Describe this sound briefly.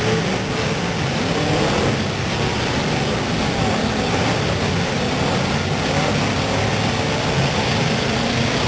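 Engines of several full-size demolition derby cars running and revving together as they push and ram one another. The sound is a steady, unbroken din, with engine pitches drifting up and down.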